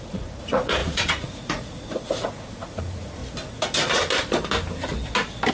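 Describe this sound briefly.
Hands handling a cardboard trading-card box and its plastic wrapping: scattered light knocks, taps and rustles.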